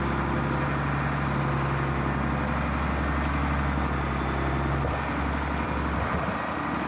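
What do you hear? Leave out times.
LMV 12/D heavy forklift's diesel engine running steadily.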